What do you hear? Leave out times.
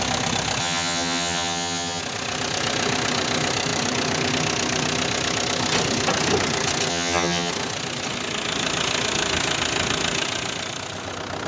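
Mahindra 595 Turbo tractor's diesel engine running quietly, with scattered knocks.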